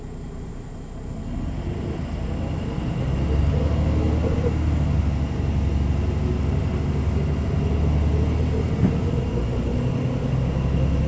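Diesel engine of a MAN NG 313 articulated city bus, heard from inside the bus. It gets louder between about one and a half and three and a half seconds in, as it moves from a low run to working under load, then keeps running steadily.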